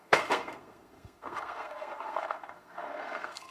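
A ceramic bowl set down on a stovetop with one sharp clink, then dry cereal poured from a box into the bowl in two pours, the first a little over a second long, the second shorter.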